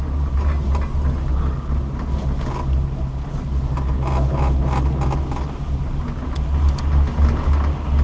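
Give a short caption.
Steady low rumble of a detachable chairlift ride heard from inside the closed bubble, with wind buffeting.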